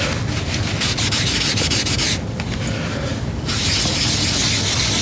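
Facial tissue rubbed back and forth over heat-embossed cardstock, a faint papery scratching that wipes loose Brusho powder off the embossed areas. It stops briefly about two and a half seconds in, then starts again.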